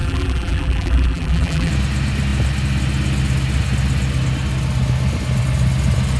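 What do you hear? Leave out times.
BMW E92 M3's V8 engine starting.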